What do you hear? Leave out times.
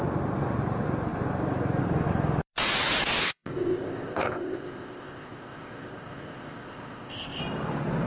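Small Suzuki motorcycle engine running steadily as it rides slowly along a street.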